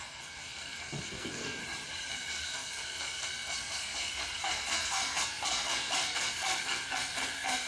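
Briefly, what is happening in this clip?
Austerity 0-6-0 saddle-tank steam locomotive approaching and running slowly past, its steam hiss growing louder.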